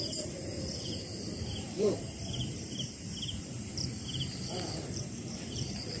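Night insects such as crickets calling: a faint steady high-pitched trill with short chirps repeating about twice a second.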